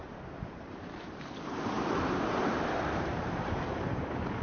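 Sea waves washing onto the shore, with wind buffeting the microphone; a wave surges in louder about two seconds in and the wash stays up.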